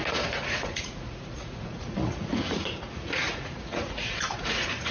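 A person eating snack chips: irregular short, crisp crunches of chewing, faint, with no rhythm.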